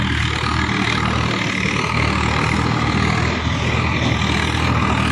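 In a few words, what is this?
tractor engine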